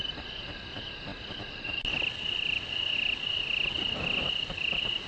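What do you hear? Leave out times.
Insects calling.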